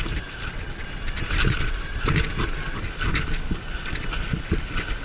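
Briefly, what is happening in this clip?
Mountain bike riding down a dirt singletrack: tyres rolling over the trail, with the bike rattling and knocking over bumps.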